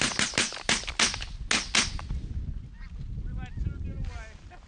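A rapid volley of shotgun fire from several hunters, about nine shots in two seconds. Snow geese follow with high, wavering honks overhead, and one more shot comes near the end.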